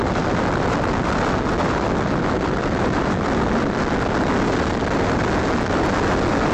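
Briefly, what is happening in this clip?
Steady wind noise buffeting the microphone on a motorcycle at highway speed, with the 2006 Suzuki GS500F's parallel-twin engine running underneath at a constant cruise.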